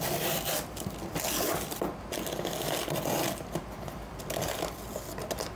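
Parcel packaging being torn open and crumpled, a series of short rips and crinkles at uneven intervals, as a heavily packed box is unwrapped.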